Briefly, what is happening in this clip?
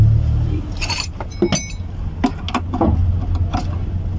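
Metal clinks and a short rattle of hand tools and bolts being handled at an engine's timing cover.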